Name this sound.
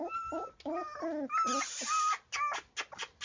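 puppy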